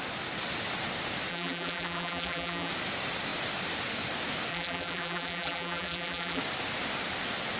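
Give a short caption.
A 70-metre waterfall falling down a rock face: a steady, unbroken rush of water, heavy in the hiss, with no change in level throughout.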